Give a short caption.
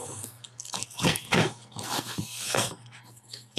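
Cardboard box being opened by hand: irregular crunches, crinkles and scrapes of the cardboard flaps being pulled and bent back.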